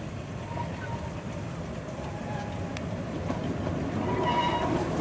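A 15-inch gauge miniature diesel locomotive hauling passenger carriages approaches, its engine running steadily and growing louder. There is one sharp click about two and a half seconds in, and faint high squeals from the train near the end.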